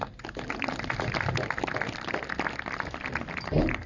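Light applause from a small outdoor crowd: many separate hand claps that start just after the beginning and die away near the end.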